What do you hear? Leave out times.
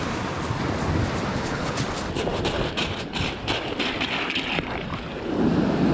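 Lake waves washing onto a pebble shore, with wind on the microphone.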